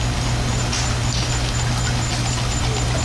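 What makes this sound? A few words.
ambient noise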